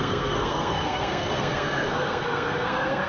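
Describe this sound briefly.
An emergency-vehicle siren wails.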